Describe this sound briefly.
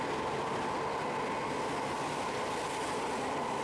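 E231 series electric commuter train pulling out of an underground station: the running noise of the cars under a traction-motor whine in several tones that rise slowly as it gathers speed.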